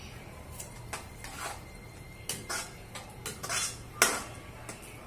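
Metal slotted spatula scraping and knocking against a wok while stirring a sauce: a string of short scrapes and clicks, with the loudest knock about three and a half seconds in.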